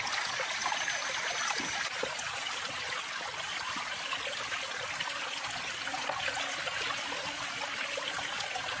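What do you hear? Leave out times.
A stream running steadily, with scattered short clicks from hands handling and rubbing chili paste onto a skewered squid.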